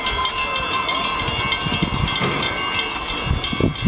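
Grade-crossing warning bell ringing steadily, its repeated strokes blending into a sustained ring, over irregular low rumbling. The crossing is active ahead of an approaching LIRR M7 train.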